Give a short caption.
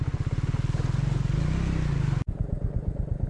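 Single-cylinder motorcycle engine chugging at low speed.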